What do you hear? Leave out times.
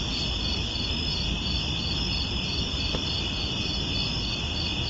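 Evening chorus of crickets and other insects: a steady high trill with a fast, evenly pulsing chirp above it, over a low steady rumble.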